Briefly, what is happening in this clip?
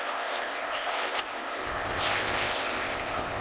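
Shallow river rushing over stones.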